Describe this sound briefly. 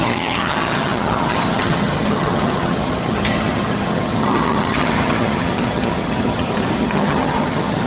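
Steady hum of ventilation in a large indoor court.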